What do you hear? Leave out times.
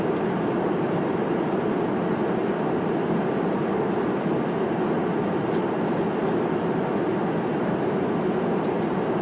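Steady, loud jet airliner cabin noise, the rush of engines and airflow heard from a window seat as the plane flies its approach through cloud.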